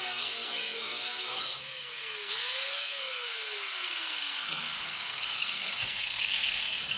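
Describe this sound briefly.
A cordless angle grinder with a cut-off wheel cuts through the car's steel floor cross-members.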